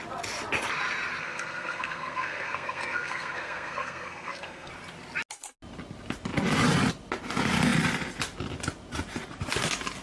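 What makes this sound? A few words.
packaging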